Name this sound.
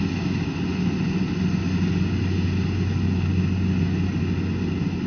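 combine harvester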